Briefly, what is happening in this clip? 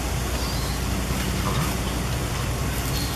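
A male African spurred (sulcata) tortoise mating, making a few faint, short calls over a steady low background hum.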